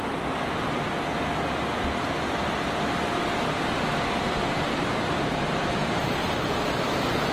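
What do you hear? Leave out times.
Steady city-street traffic noise, a continuous hum of vehicles with no single one standing out.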